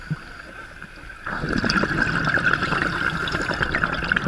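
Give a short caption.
Scuba diver breathing through a regulator, heard through a GoPro's underwater housing.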